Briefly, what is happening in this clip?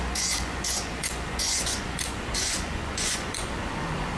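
Spinning reel ratcheting as its spool is fitted and the front drag knob is turned down.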